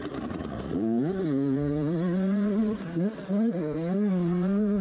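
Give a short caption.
Husqvarna TC85 two-stroke motocross engine revving hard under riding load, heard from on the bike.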